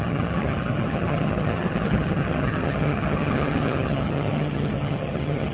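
Steady rumble of a pickup truck's engine and rolling tyres as it pushes a supermodified race car, with some wind on the microphone, a little louder from about one and a half seconds in.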